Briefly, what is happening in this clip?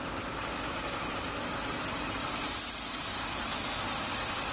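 Scania R124 hooklift truck's diesel engine running steadily while the hydraulics work the hook arm.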